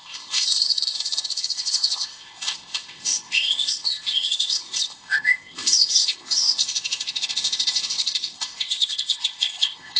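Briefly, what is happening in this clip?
White-rumped shama (murai batu) singing in quick-fire phrases: fast rattling 'kretekan' strokes alternating with whistled, warbling notes that glide up and down. The rattle is the agitated call used to provoke other shamas into singing.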